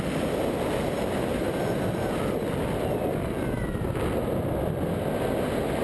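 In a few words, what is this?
RC plane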